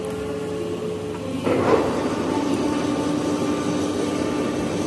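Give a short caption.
Gurutzpe Super AT 3000/400 lathe running, its headstock gearing and spinning chuck giving a steady mechanical hum.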